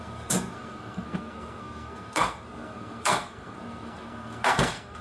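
Four sharp hammer blows, irregularly spaced, knocking on an electric water heater to smash it open; the last blow rings on briefly.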